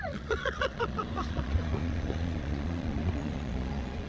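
City street traffic with a heavy vehicle's engine running steadily. At the very start a high falling squeal, then a quick string of short high voice-like notes during the first second and a half.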